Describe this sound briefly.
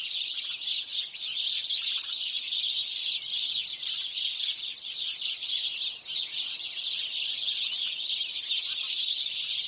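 A dense, continuous chorus of many house sparrows chirping at once, a flock chattering together with no pause.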